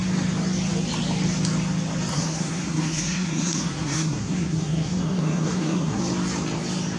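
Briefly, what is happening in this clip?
Steady low mechanical hum.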